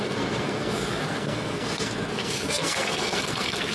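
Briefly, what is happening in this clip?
Snack-shop kitchen sounds.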